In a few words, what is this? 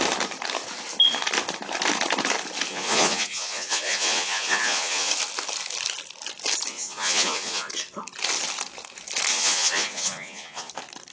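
plastic bag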